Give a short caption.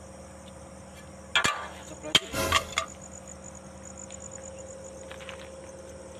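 A thrown object hitting something hard.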